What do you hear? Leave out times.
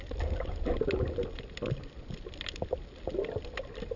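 Muffled water movement heard underwater through a GoPro's waterproof housing: a shifting sloshing noise with scattered faint clicks.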